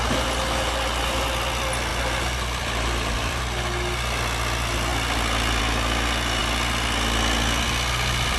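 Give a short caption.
Heavy diesel engines of a dump truck and bulldozer running steadily with a low rumble.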